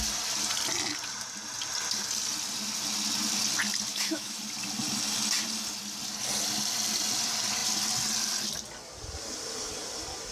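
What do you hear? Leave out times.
Water running from a bathroom faucet into a sink as a steady rushing hiss.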